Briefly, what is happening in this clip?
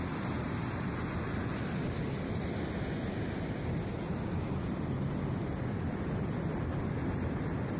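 Waterfall pouring onto rocks.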